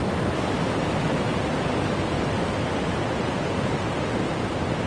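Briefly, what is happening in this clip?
Steady rushing of a large waterfall, Kurokuma Falls with its 85 m drop, as an even hiss with no separate events.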